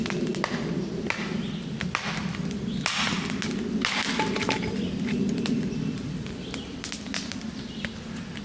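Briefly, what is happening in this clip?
Hatchet strikes splitting cedar on a chopping stump, coming as irregular sharp knocks, beside a wood fire that crackles and hisses.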